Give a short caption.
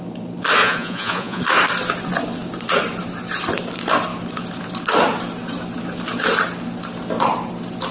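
Clear plastic stretch wrap on a crate being handled and pulled loose.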